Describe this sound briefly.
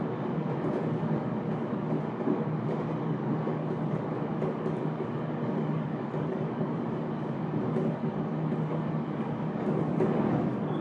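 Running sound inside a JR Kyushu 811 series electric commuter train's motor car (KuMoHa 811-7609) under way: a steady rumble of wheels on the rails, with the hum of the traction motors underneath.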